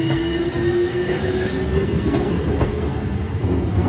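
Eizan Electric Railway 'Hiei' electric railcar pulling away, its motor whine rising steadily in pitch for about two seconds as it accelerates, over the low rumble of its wheels on the rails. A short hiss comes about one and a half seconds in.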